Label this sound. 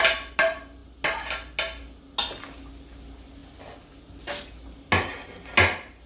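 cooking pot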